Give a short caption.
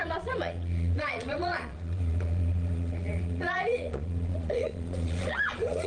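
Girls' voices talking and laughing in short stretches over a steady low rumble.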